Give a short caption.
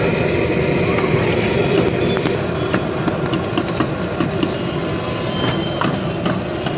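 Busy street-stall background of traffic hum and indistinct voices.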